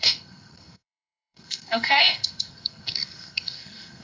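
Computer mouse clicks over a video-call microphone: one sharp click just after the start, then several lighter clicks in the last two seconds around a short spoken "OK".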